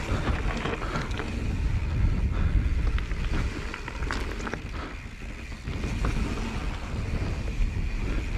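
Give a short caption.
Mountain bike riding fast down a dirt and rocky singletrack: tyres rolling over earth and loose stones, with frequent knocks and rattles from the bike, and wind on the microphone as a low rumble.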